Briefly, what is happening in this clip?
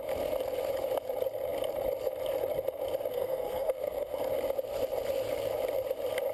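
Steady rushing noise of a bicycle being ridden hard off-road: wind and tyre noise that holds at a constant level throughout.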